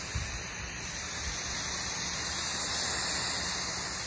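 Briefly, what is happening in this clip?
Garden hose spraying water in a steady hiss onto a lawn.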